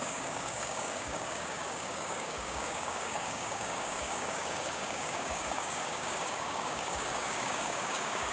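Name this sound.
running water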